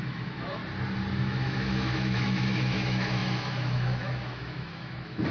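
A motor vehicle's engine passing nearby, its hum swelling to a peak around the middle and then fading away. A short sharp knock just before the end.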